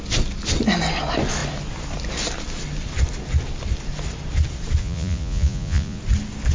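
Metal soft-tissue scraping tool drawn in short strokes over the oiled skin of a back and shoulder, giving faint, irregular clicks and low soft knocks about once or twice a second.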